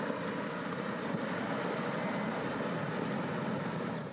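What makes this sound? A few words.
car engine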